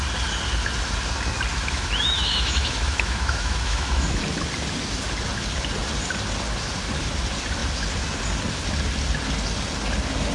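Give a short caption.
Field-recording soundscape: a steady low rumble.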